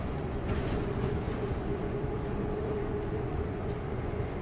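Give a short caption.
Inside a San Francisco Muni city bus on the move: a steady engine and road rumble with a constant whine.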